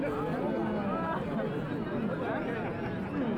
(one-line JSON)
{"title": "Football pitch, Sinazongwe, Zambia - At the Saturday match....", "date": "2018-07-14 16:20:00", "description": "... the match in full swing...", "latitude": "-17.25", "longitude": "27.45", "altitude": "497", "timezone": "Africa/Lusaka"}